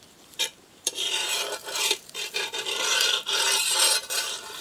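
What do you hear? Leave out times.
Metal spatula scraping and rasping against an iron tava as it is worked under a rotti to loosen it, after a few light clicks of metal on iron.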